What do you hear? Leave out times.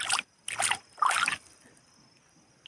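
A hand scooping and digging in shallow muddy water, making about a dozen short, separate splashes and sloshes.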